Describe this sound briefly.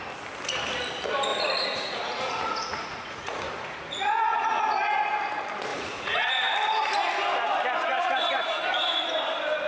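Dodgeball players shouting and calling out to each other over one another, with dodgeballs thumping and bouncing on the wooden court floor at intervals. The sound echoes in a large sports hall.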